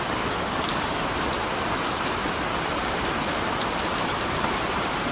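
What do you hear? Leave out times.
Steady rain from an approaching thunderstorm: an even hiss with scattered sharp ticks of single drops.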